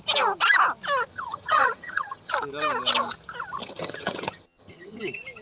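Partridges calling in quick, harsh bursts as they square off to fight, with a short rustling flurry about four seconds in and small high chirps near the end.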